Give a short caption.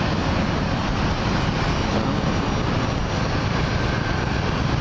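Jet engines of a four-engine Douglas DC-8 freighter running on the runway: a steady, low-heavy rumble.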